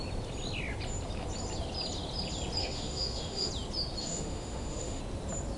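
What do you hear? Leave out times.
Outdoor nature ambience: birds singing in repeated runs of quick, falling notes.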